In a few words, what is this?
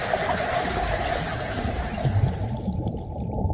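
water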